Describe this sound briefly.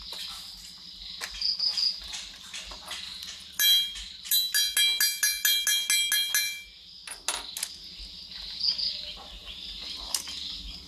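Crickets chirping steadily in the background.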